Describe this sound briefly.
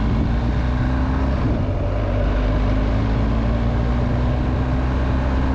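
Motorcycle engine running under way, with steady wind rush.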